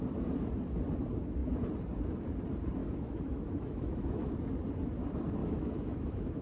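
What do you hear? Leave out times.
Running noise of a PESA Link diesel multiple unit: a steady low rumble of engine and wheels on the track, with wind on the microphone.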